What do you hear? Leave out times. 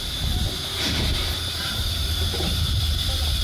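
Narrow-gauge steam locomotive standing with steam hissing steadily over a low rumble.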